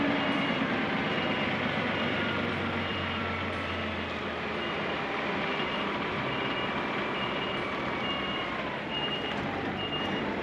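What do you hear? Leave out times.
A truck's reversing alarm beeping evenly and repeatedly over the steady running of its diesel engine as it backs up.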